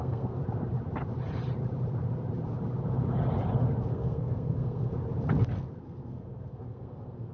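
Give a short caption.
Road and tyre noise heard inside the cabin of a moving Tesla Model Y electric car: a steady low rumble with no engine sound.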